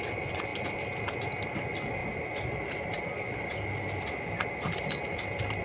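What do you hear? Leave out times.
Foil origami paper crinkling and crackling as hands fold and press creases into it, in many small irregular crackles. A steady high-pitched tone runs underneath.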